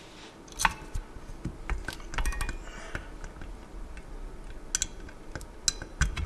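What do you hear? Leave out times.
Scattered metallic clicks and clinks of a hand tool working on drum brake shoes, springs and retainer clips on a backing plate.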